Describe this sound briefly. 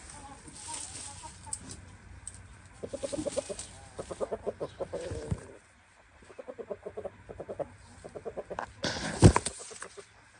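Shamo chickens clucking in several bouts of quick, rapidly repeated notes.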